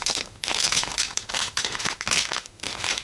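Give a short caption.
A metallized anti-static plastic bag crinkling as it is handled and opened.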